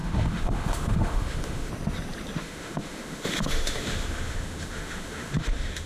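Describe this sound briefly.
Handling and movement noise from a moving body-worn camera.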